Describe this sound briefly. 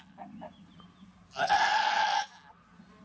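A doe goat in labour bleating loudly again and again as she strains to push out a kid.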